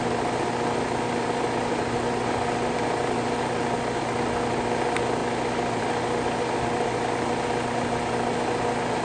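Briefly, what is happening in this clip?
A steady machine hum that holds one unchanging pitch throughout, with no starts, stops or changes.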